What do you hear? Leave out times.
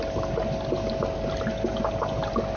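Aquarium filter running: water pouring and trickling steadily, with a steady hum and scattered small ticks throughout.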